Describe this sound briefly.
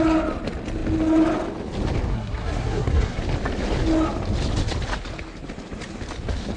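Wind rushing over an action camera's microphone and knobbly tyres rolling over a bumpy dirt trail on a fast mountain-bike descent, the bike rattling over the bumps.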